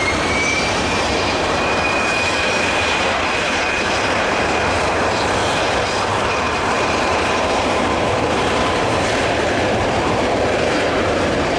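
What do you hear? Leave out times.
Jet airliner engines running with a steady roar.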